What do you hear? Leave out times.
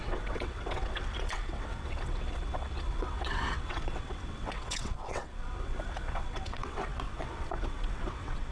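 Close-miked eating: a person biting and chewing soft white balls in a sticky, stringy starch gel, with many small wet mouth clicks and smacks and a few louder slurping bursts. A steady low hum runs underneath.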